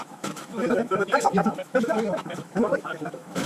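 A man's voice talking indistinctly, with a single sharp knock just before the end.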